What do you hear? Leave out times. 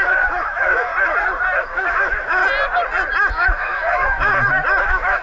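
Many sled dogs barking and yelping at once in a continuous chorus of overlapping high calls: harnessed huskies excited to go on a run.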